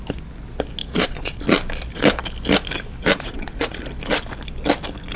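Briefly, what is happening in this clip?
Close-miked chewing and mouth sounds of a person eating rice: a steady run of small wet clicks and soft crunches.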